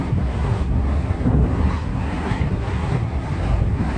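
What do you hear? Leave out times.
Express passenger train passing through a station at speed without stopping.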